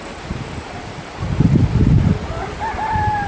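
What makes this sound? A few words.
wind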